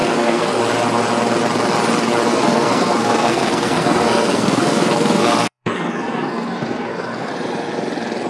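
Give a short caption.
DJI Mavic Pro quadcopter's propellers humming steadily over the constant rush of a waterfall.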